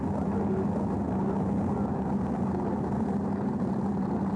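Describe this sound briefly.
Top Comp altered drag car's engine idling loudly and steadily after its burnout.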